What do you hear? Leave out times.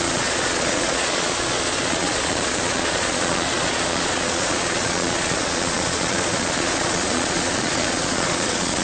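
High-pressure water jet from a Simpson 3200 psi gas pressure washer hissing steadily against a painted wooden railing, with the engine running underneath.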